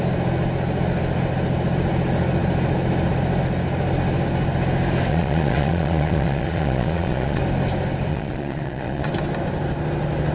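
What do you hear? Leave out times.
Semi truck's diesel engine pulling under load, heard from inside the cab.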